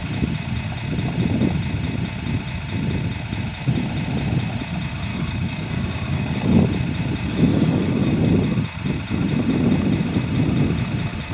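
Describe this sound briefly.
Radio-controlled tracked loader at work pushing dirt: a steady high whine runs throughout, with surges of lower motor and gear noise that swell and fade as it drives and pushes.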